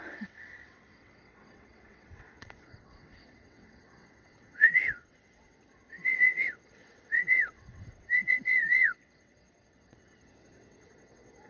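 A person whistling to call the dogs: four short, clear calls, each a held or rising note that drops away at the end, the last one broken into three quick parts.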